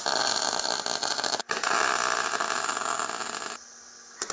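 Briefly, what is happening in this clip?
MIG welder arc crackling as a spigot is welded onto a steel coolant pipe.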